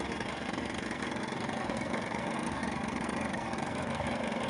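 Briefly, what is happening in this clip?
Backhoe loaders' diesel engines running under load while their backhoe arms dig.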